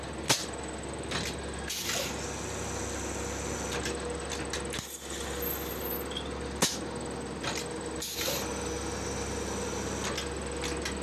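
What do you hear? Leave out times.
Plastic bottle extrusion blow-moulding machine running through its cycle.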